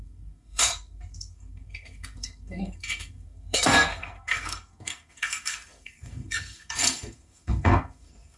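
A knife tapping an eggshell open over a stainless steel bowl, followed by sharp clatters and knocks of kitchenware. The loudest clatter comes about three and a half seconds in, and a heavy knock near the end.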